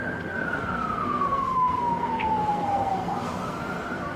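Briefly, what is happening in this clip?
Emergency vehicle siren wailing.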